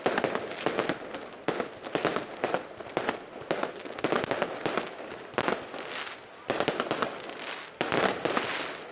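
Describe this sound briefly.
A fireworks display.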